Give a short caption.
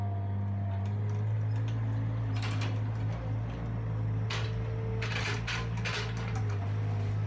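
Avant compact articulated loader with a log grapple driving across the yard, its engine running steadily with a wavering whine above the drone.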